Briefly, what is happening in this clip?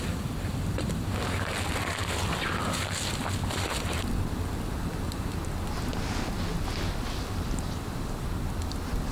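Wood campfire crackling with scattered pops and clinks over a low, steady wind rumble.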